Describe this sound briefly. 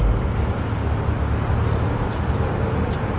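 Steady low rumble of outdoor background noise.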